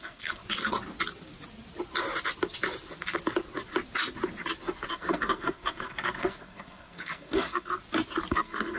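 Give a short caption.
Mouth sounds of someone chewing and eating a meal of rice with her fingers: many short smacks and clicks.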